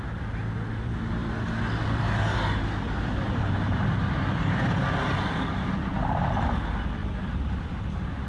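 Low, steady hum of a motor vehicle's engine, growing louder to a peak about halfway through and then easing off, as a vehicle passing by would.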